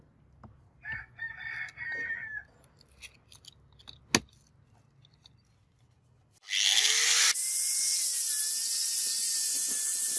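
Handheld angle grinder with a P80 sanding disc on a backing pad starts about two-thirds of the way in and runs steadily with a high whine, sanding the steel face of a forged hammer head. Before it, a rooster crows briefly and there is a single sharp click.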